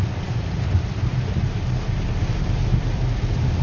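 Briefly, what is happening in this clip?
Inside the cabin of a 2011 Maruti Suzuki Wagon R on the move on a wet road in rain: a steady low rumble of road, tyre and engine noise from its 998 cc three-cylinder petrol engine, with rain hiss on top.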